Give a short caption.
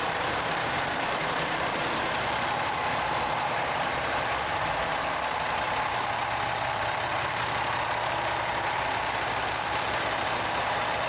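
JR Shikoku 2000-series diesel railcar standing at a platform with its diesel engines idling, a steady mechanical hum.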